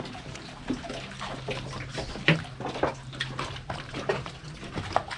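Water sloshing and splashing in irregular slaps, over a steady low hum.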